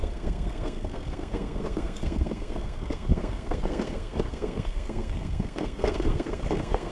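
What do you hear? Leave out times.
Wind buffeting the microphone over a steady low rumble, with frequent small knocks and rattles from an electric mountain bike riding over a rough trail.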